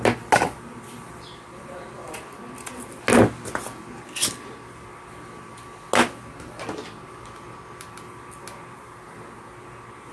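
Handling noise from a ribbon-wrapped plastic headband and craft tools on a tabletop. Three quick clicks come at the start, then single sharp knocks about three and five and a half seconds in, with faint handling in between.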